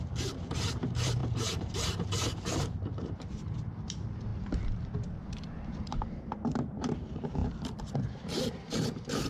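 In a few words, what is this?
ratchet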